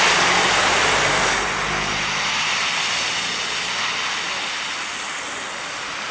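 Road traffic passing on a wet, snowy street: a steady hiss of tyres with the low hum of car and van engines.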